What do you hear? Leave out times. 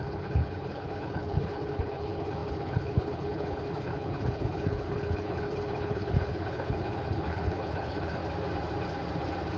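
1990 Ford L9000 dump truck's diesel engine idling, a steady drone, with irregular low thumps underneath.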